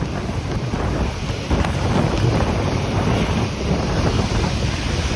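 Wind buffeting the microphone over a steady low rush from a jet airliner moving past on the airfield. The noise grows louder about one and a half seconds in.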